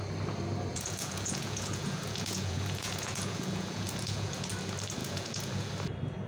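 An egg frying in hot oil in a wok: sizzling with a dense run of sharp pops and crackles. It starts about a second in and cuts off abruptly near the end.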